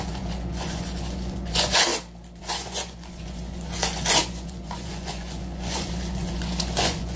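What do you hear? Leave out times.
Clear plastic bag crinkling and rustling as it is pulled off a new bicycle helmet.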